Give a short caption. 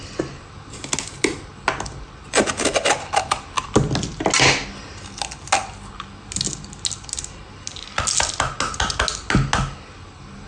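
Knife cutting into a raw green pepper and vegetables being handled over a ceramic baking dish.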